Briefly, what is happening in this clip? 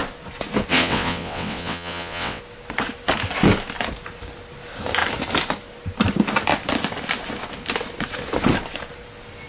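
Clear plastic wrapping crinkling and rustling as wrapped food pouches and cans are handled in a plastic crate, with irregular sharp clicks and taps.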